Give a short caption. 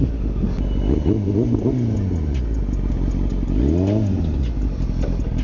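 Motorcycle engine running under way, its revs climbing and falling back several times as it accelerates and eases off.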